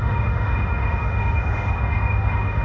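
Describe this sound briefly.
Approaching train rumbling and growing steadily louder.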